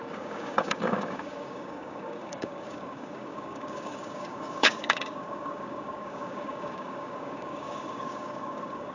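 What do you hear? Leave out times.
Small boat's outboard motor running steadily at low speed out on the river, a constant hum.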